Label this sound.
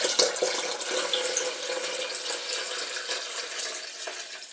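pouring water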